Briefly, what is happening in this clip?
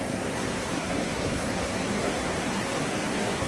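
River whitewater rapids rushing steadily over rocks.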